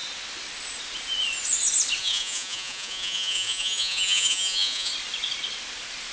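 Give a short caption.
Small birds chirping and singing: a busy, continuous string of short, varied high calls and quick sweeping notes.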